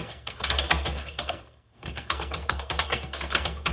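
Rapid typing on an original Commodore 64's keyboard, a dense run of key clicks. It breaks off briefly about halfway and then starts again.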